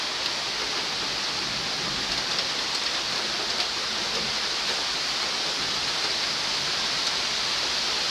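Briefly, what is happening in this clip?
Steady downpour of thunderstorm rain: an even hiss with occasional small ticks of drops.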